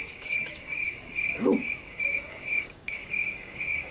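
Cricket chirping steadily, nearly three short high chirps a second. A person gives one brief cry about one and a half seconds in.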